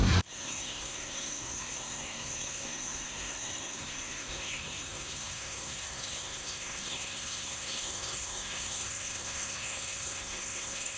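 Wind rushing over the microphone for under a second, cut off suddenly. Then a steady high-pitched insect drone in the bush, growing louder about four and a half seconds in, with scattered short bird chirps.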